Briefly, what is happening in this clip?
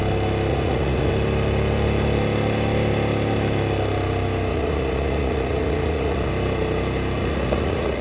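Honda Integra NC750D's 745 cc parallel-twin engine running on a mountain-pass descent, picked up from under the seat. Its pitch holds steady, sags, and steps up and down several times as the revs change.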